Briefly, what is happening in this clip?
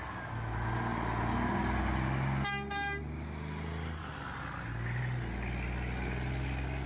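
Diesel semi-truck tractor-trailers pulling away and driving past close by, their engines running loud and deep.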